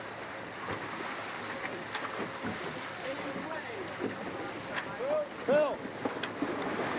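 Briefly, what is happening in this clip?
On-board sound of a GC32 foiling catamaran sailing: a steady rush of wind and water, with the crew calling out to one another now and then.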